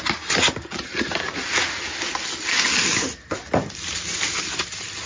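Cardboard box and bubble-wrap packaging rustling and scraping as a wrapped clock is slid out of the box, with a few light knocks, the sharpest about three and a half seconds in.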